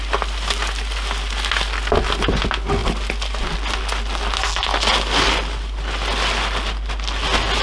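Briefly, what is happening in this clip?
Clear plastic packing wrap crinkling and rustling as hands rummage through a cardboard shipping box, with scattered sharper crackles throughout.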